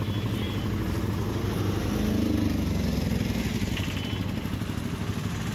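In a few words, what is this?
auto-rickshaw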